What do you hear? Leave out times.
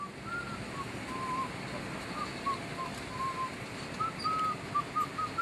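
A tune whistled as a run of short notes that step up and down in pitch, over steady low background noise.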